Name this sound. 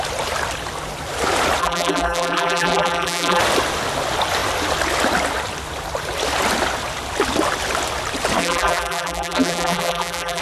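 rowboat oars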